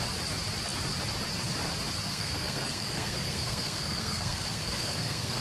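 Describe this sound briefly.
Steady high-pitched drone of insects over a constant background hiss, with a few faint ticks.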